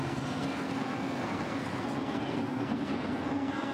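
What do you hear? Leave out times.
Multi-chime horn of a BNSF diesel freight locomotive.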